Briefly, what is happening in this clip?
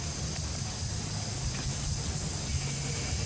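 Outdoor ambience: a steady high hiss, like insects, over a low rumble.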